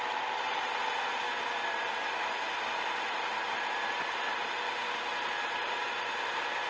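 Old milling machine running, its cutter milling dry through welded steel: a steady mechanical whir and grind with a few held tones.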